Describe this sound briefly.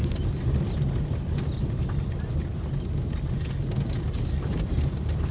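Car driving slowly over an old stone-paved road, heard from inside the cabin: a steady low rumble from the tyres on the paving stones, with scattered small knocks.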